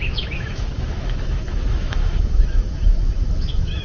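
A bird chirping in short, quick phrases, once near the start and again near the end, over a steady low outdoor rumble.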